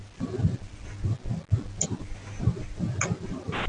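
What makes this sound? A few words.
stylus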